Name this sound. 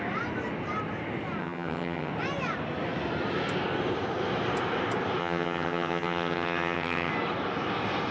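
jet engine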